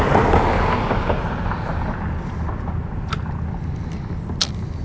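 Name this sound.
vehicle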